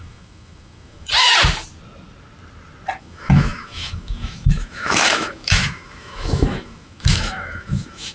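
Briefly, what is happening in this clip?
Eachine E10C mini quadcopter and its controller.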